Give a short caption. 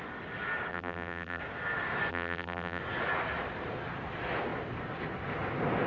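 Condor Airbus A321's twin jet engines at takeoff power.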